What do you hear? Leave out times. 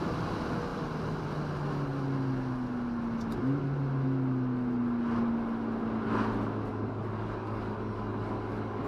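McLaren MP4-12C's twin-turbo V8 through its sports exhaust, heard from inside the cabin while driving: the engine note climbs under throttle, drops sharply at upshifts and sinks as the car eases off.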